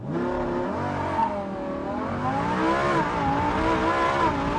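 Lamborghini Huracan's V10 engine accelerating hard from a launch, heard from inside the cabin. The engine note climbs in pitch and drops back at each upshift, about two seconds in and again about a second later.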